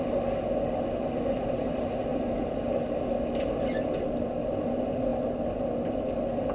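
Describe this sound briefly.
Steady underwater drone of a swimming pool picked up by a submerged camera.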